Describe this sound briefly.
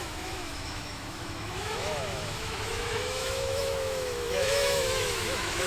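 A 7-inch FPV quadcopter's brushless motors and 6-inch propellers whine in flight, the pitch rising and falling as the throttle changes.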